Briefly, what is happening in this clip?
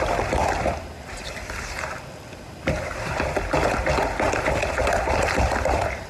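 A spoon beating thick grated-cassava cake batter in a bowl.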